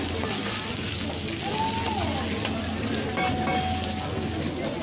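Okonomiyaki and shredded cabbage sizzling on a flat griddle, with a metal spatula scraping and clacking on the plate, a few sharp clacks about three and a half seconds in.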